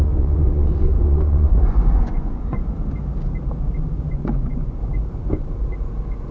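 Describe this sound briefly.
A car being driven, heard from inside the cabin.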